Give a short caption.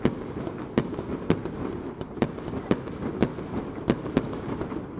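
Aerial fireworks going off in a rapid barrage.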